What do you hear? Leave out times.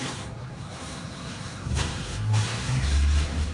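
Thin plastic bag crinkling in bursts as it is handled and crumpled in the hands.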